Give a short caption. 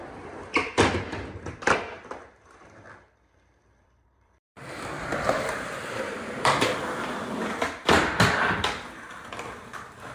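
Skateboard wheels rolling on rough concrete, with many sharp pops and clacks of the board as tricks are popped and landed.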